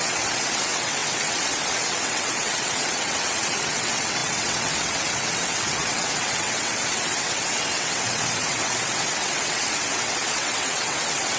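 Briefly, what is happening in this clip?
Heavy monsoon rain falling steadily: a dense, even hiss of rain on leaves and rooftops that does not let up.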